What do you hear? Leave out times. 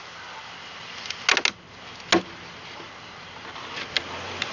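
Honeybees buzzing over an open hive, a steady faint hum.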